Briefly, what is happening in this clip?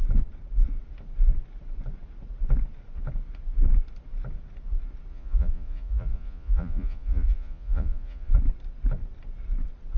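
Footsteps on a rocky dirt portage trail, heard from under a canoe carried overhead.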